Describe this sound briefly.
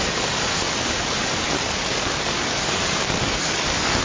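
Steady, loud, even hiss that stays at one level throughout, with no knocks or distinct sounds standing out from it.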